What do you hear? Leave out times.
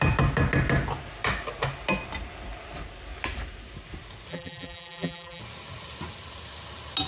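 Wooden spatula stirring ground pork in a nonstick pan over a light sizzle.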